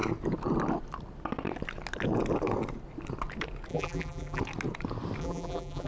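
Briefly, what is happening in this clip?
French bulldog chewing and crunching a small raw chicken drumstick, bone and all, with irregular sharp cracks over wet chewing.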